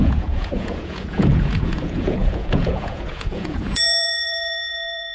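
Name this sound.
bell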